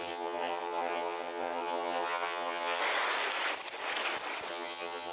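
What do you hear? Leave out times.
Rustling and crackling of bedding and a sheer ribbon being handled, with small clicks throughout.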